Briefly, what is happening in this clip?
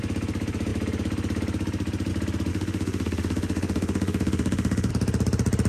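Beta 500 RR-S single-cylinder four-stroke dirt bike engine idling through its stock exhaust and factory silencer.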